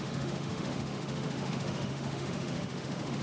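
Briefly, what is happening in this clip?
Light helicopter in flight, heard from inside the cabin: the engine and rotor running steadily as a loud, even drone with a constant low hum.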